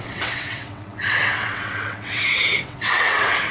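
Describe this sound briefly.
A girl breathing audibly through her open mouth.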